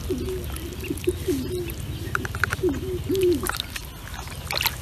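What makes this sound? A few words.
ducklings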